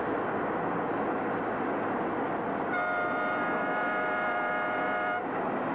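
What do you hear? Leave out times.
Steady engine and road noise of a moving motor vehicle, with a car horn honking.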